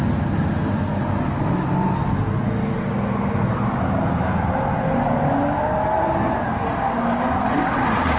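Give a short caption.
Drift cars' engines revving hard and tyres squealing as the cars slide around the course.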